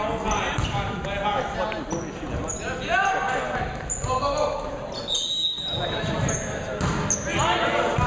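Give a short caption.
Indistinct voices of players and spectators echoing in a gymnasium, over the impacts of a volleyball being hit and bouncing during play.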